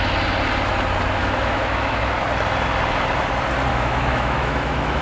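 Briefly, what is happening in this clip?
Diesel engine of a tracked snow groomer running steadily as it works the snow.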